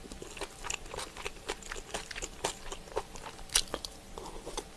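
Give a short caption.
Close-miked chewing and crunching of egg fried rice and shredded pork in sauce, with many small sharp clicks of spoon and chopsticks on the dishes.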